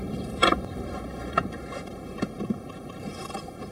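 A few light wooden knocks and clacks from wooden lock parts being handled and fitted, the loudest about two-thirds of a second in, then fainter ones.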